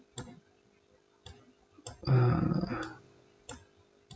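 Computer mouse clicking, about five single sharp clicks spread out, as blocks are picked up and dropped in the Scratch editor. A brief, louder low sound comes about halfway through.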